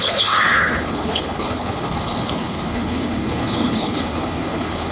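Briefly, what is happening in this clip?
Outdoor lakeside ambience: scattered short bird chirps and calls.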